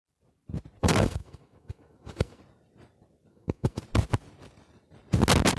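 Phone microphone being knocked and rubbed as the phone is handled: a loud bump about a second in, a few sharp clicks, then a long stretch of loud rubbing noise near the end.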